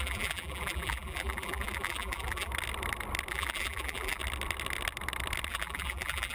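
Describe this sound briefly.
Steady wind rush over the microphone of a camera riding along a patched asphalt road, with a deep low rumble from the road surface.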